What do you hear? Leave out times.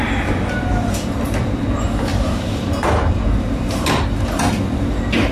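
Plastic headrail of a Korean blind knocking and clicking against the window frame and its mounting brackets as it is pressed into place by hand.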